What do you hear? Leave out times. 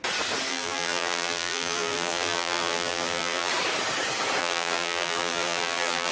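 Angle grinder with a thin cutoff wheel cutting through old rusted, galvanized corrugated steel roofing.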